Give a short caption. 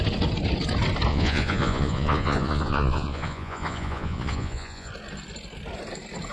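Hardtail e-mountain bike rolling down a rough dirt and stony trail: steady tyre and rattle noise from the bike over the bumpy ground.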